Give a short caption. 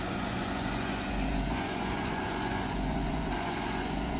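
Sonalika DI 35 tractor's three-cylinder diesel engine running steadily under load, with the tractor and its loaded trolley stuck in deep mud.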